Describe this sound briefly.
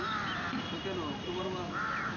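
A bird calling.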